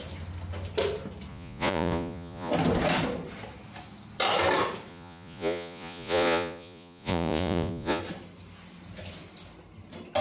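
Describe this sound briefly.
Pots, pans and dishes clattering: irregular knocks and scrapes, some ringing briefly, with short gaps between them.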